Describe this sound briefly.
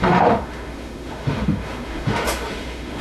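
A few short wooden knocks and scrapes from a person getting down and settling on a wooden floor and moving things about.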